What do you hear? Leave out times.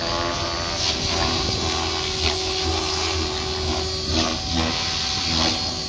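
XL Power Specter 520 electric RC helicopter flying, its rotor and motor whine holding a steady pitch with small shifts as it manoeuvres.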